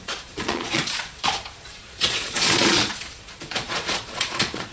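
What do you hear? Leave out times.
A long-handled shovel scraping and scooping dry mortar ingredients and tipping them into a plastic bucket.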